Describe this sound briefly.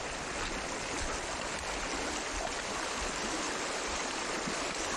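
A creek's flowing water with sloshing and splashing as someone wades across it on foot.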